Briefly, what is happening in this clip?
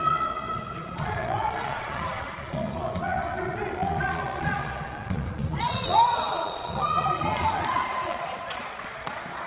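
Basketball being dribbled on a hardwood gym floor amid players' and spectators' voices echoing in the hall.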